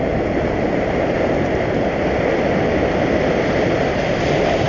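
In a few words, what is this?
ocean waves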